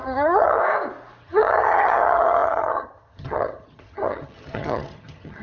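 Two dog-like howls: the first wavers up and down for about a second, the second is held more steadily for about a second and a half. Quieter, broken growl-like sounds follow.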